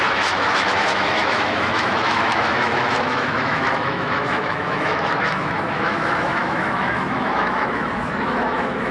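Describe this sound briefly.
Blue Angels F/A-18 Hornet jets flying overhead: a loud, steady jet roar from their twin turbofan engines.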